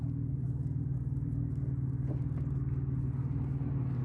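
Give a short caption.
A steady low mechanical hum.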